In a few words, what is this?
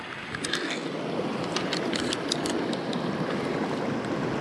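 stream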